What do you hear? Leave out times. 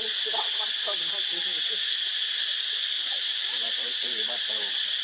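Steady, high-pitched drone of an insect chorus such as cicadas, holding a constant level throughout.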